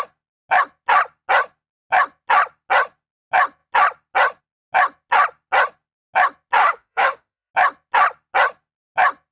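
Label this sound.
dog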